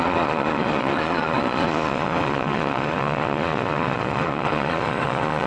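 Aizu Railway AT500-series diesel railcar running, heard from inside the passenger car: a steady engine drone with wheel and rail noise, a low steady engine note settling in about one and a half seconds in.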